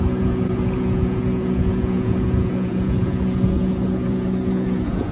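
Motorboat's engine running steadily under way, with wind and water noise; about four and a half seconds in its note changes pitch.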